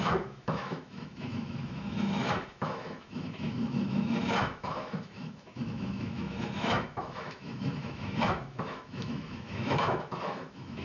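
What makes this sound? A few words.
spokeshave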